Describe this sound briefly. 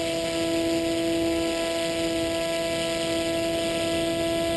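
Hacker A30L brushless outrunner motor and propeller on a Maxi Swift flying wing, heard from on board.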